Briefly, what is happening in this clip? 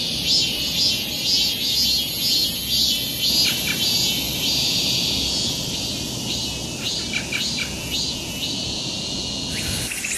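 Insect chorus shrilling steadily at a high pitch.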